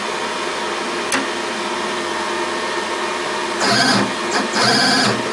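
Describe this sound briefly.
Steady hum of an Epilog laser engraver running before the engraving starts.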